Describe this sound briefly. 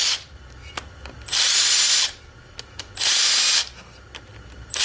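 Cordless drill with a 10 mm socket spinning out the water pump bolts on a Subaru EJ engine.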